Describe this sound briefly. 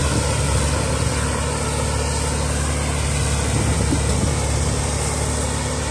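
LKT forestry skidder's diesel engine running steadily under way.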